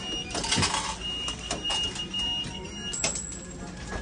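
Restaurant meal-ticket vending machine printing and issuing a ticket after its button is pressed: a click at the start, a faint thin steady tone while it works, and a cluster of clicks about three seconds in.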